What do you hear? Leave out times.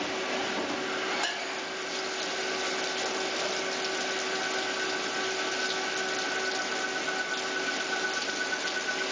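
Jenn Wei JW-21M CNC lathe cutting metal under a flood of coolant. It makes a steady mechanical whine with several held tones over a hiss of coolant spray and cutting.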